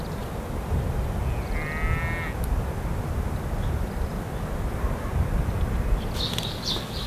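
Outdoor ambience with a steady low rumble. A bird gives one call about one and a half seconds in, and small birds chirp in short high notes over the last two seconds.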